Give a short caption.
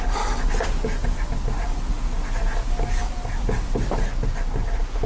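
Dry-erase marker writing words on a whiteboard, in a run of short, irregular strokes.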